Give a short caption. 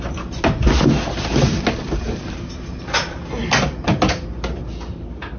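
Hand screwdriver and a plastic switch wall plate making irregular clicks and taps as the plate's screws are driven in.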